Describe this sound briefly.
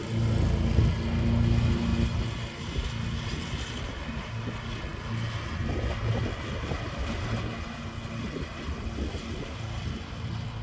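Kingcat ride-on mower running and mowing with no grass catcher fitted: a steady engine hum.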